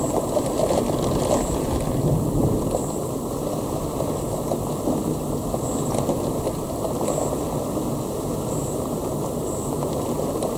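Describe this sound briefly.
Steady rain hiss during a night thunderstorm.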